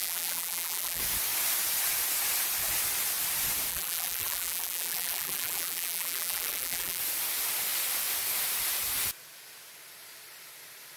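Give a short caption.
Small waterfall pouring through a hole in a rock overhang, its water splashing steadily onto rock.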